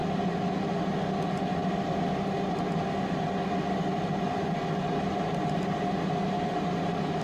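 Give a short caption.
Power XL air fryer running while it cooks.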